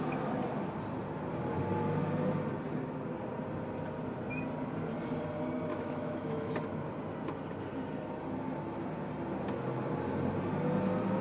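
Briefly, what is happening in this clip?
Rough-terrain forklift engine running while the machine drives, heard from inside its cab, the pitch rising and falling with the throttle.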